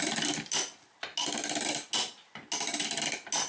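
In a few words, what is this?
ratchet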